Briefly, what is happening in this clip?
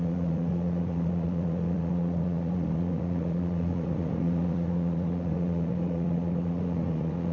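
Motorboat engine running at a steady, unchanging speed, a constant low drone over the rush of river water past the hull.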